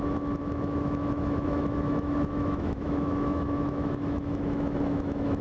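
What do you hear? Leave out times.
2003 Kawasaki ZX-6R's 636 cc inline-four engine running at steady high revs at freeway speed, mixed with wind and road rush.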